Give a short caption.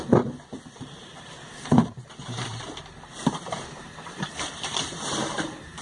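Scattered light knocks and rustling from objects being handled and moved.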